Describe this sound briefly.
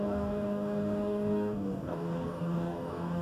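1990 Mazda Miata's 1.6-litre four-cylinder engine at full throttle, heard from inside the cabin, its pitch climbing steadily with a sharp drop at each of two upshifts.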